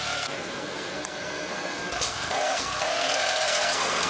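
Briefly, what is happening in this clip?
Supercharged 50cc two-stroke engine being cranked over with a steady mechanical whine but not firing: it is not getting fuel.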